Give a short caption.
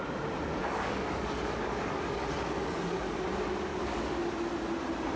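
Em-series (81-501/502/503) metro train pulling away from the platform, its running noise growing steadily louder as it gathers speed.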